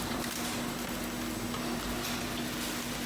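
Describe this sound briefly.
Automatic labelling machine and its conveyor belt running.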